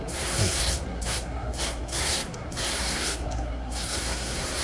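Aerosol silicone spray can hissing in about seven short bursts through its straw nozzle, coating a rubber diaphragm evenly.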